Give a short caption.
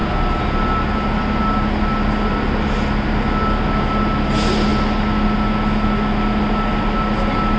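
Diesel coach bus running and moving off slowly, its engine a steady rumble, with short hisses of released air from the air brakes several times.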